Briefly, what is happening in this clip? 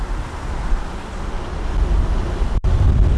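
City road traffic: a steady wash of passing cars and buses.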